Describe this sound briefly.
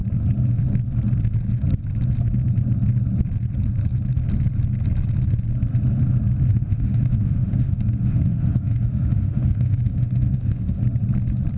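Steady rush of wind on a handlebar-mounted action camera and the low rumble of mountain bike tyres rolling over a gravel forest road at speed.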